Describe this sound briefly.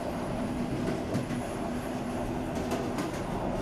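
Diesel locomotive hauling a passenger train at speed, heard from just behind it: a steady engine hum over the continuous rumble of wheels on track, with scattered clicks over rail joints.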